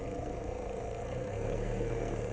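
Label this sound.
motor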